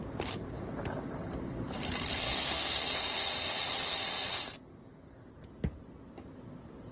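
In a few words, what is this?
impact wrench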